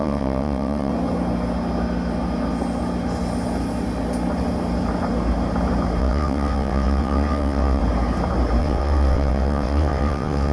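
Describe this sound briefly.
Vitória a Minas passenger train running on the rails, heard from on board: a steady low rumble with a faint hum.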